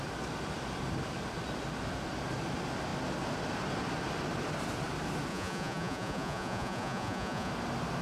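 Steady background rumble and hiss of traffic and station machinery on a train platform, with a low hum growing a little stronger in the second half.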